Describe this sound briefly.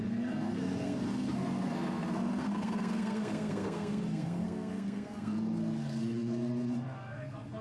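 Several bilcross racing cars' engines revving hard at once, their notes rising and falling through gear changes as the pack drives flat out around the track.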